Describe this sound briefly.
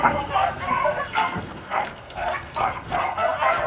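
Pack of beagles baying, many voices overlapping without a break: the hounds giving tongue as they run a rabbit's scent trail.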